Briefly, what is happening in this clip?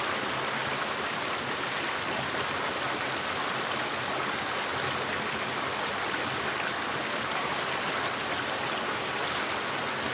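Creek water rushing over a small waterfall: a steady, even rush of water.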